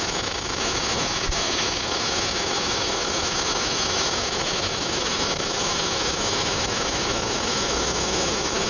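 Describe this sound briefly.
MIG welding arc from a TOPGUN MIG-315VS welder laying a fillet weld along the corner of steel plate: a steady sizzling hiss.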